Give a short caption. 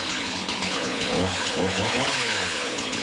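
Husqvarna 450 Rancher 50.2 cc two-stroke chainsaw running just after starting.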